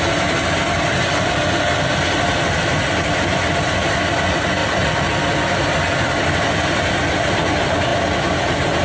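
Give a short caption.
An electric household flour mill (chakki) running steadily while grinding grain into flour: a continuous mechanical drone with a constant hum.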